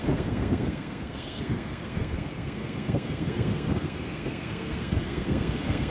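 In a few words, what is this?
wind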